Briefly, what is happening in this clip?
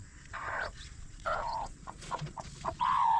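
Brown hen with young chicks giving short low clucks.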